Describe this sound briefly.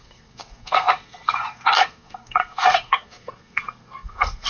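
Intermittent rustling, scraping and small clicks of things being handled close by, coming in clusters.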